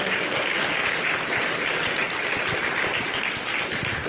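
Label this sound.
applause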